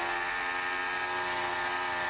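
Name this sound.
motorcycle engine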